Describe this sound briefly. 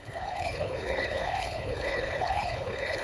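Hand quern of two stacked millstones turned by a wooden handle, grinding grain.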